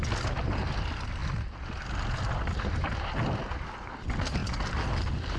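Downhill mountain bike rolling fast down a dirt and loose-rock trail: wind rushing over the microphone with the knobby tyres crunching on the ground and short clatters as the bike goes over bumps.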